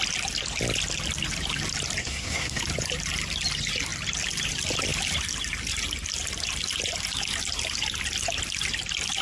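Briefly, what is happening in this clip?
Water trickling steadily into a koi pond.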